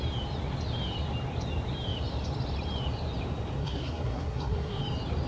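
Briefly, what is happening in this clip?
Songbirds chirping and singing, many short chirps repeating throughout, over a steady low background rumble.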